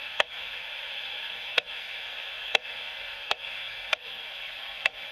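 Audio output of a Gigahertz Solutions HF35C RF analyzer: a steady hiss broken by six sharp clicks at slightly uneven intervals of about a second. Each click is a microwave transmission burst from an Itron C1SR smart meter, which transmits approximately every second.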